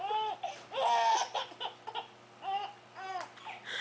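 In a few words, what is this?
baby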